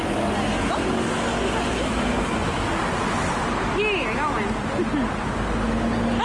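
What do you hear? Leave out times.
City street traffic.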